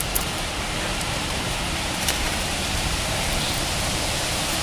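A few faint, short clicks of an overhead fishing reel's parts being handled and fitted back together, over a steady hiss: two near the start, one a little past two seconds in, and one at the end.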